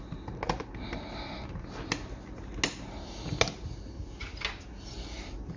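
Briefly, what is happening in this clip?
Hands handling a small plastic network switch: irregular sharp plastic clicks and rustling as an Ethernet cable's RJ45 plug is pushed into a port of a UniFi Switch Flex and its snap-on plastic port cover is fitted back over the ports.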